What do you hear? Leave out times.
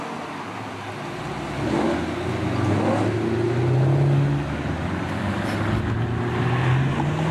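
Ford Mustangs driving past one after another, their engines running steadily and revving up as each car accelerates away.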